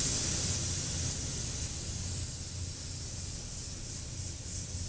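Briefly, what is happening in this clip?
Airbrush spraying paint in a steady hiss for an antiquing coat of charcoal over a fish replica.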